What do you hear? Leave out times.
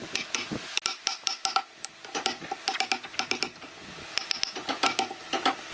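Wood chisel cutting a mortise into a log.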